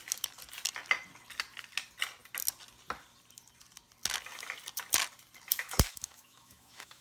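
Fingers picking and prying at the seam of a plastic Zuru 5 Surprise Mini Brands capsule ball: irregular small plastic clicks, creaks and scratches, with one sharper click about six seconds in.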